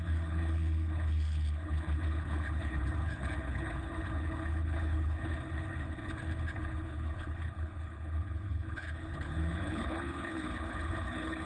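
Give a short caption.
Vehicle engine revving up and down as it is driven through deep snow, under heavy wind rumble on the camera's microphone.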